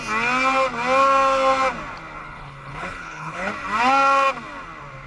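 Snowmobile engine revving up and down under the throttle while riding in deep snow. Its pitch rises and holds high twice, a little after the start and again around three and a half seconds in, and drops off sharply each time.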